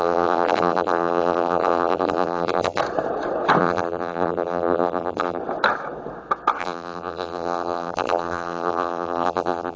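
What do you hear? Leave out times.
Skateboard rolling on concrete, with a steady rumbling roll and scattered sharp clacks of the board popping and landing. The trucks grind along concrete ledges.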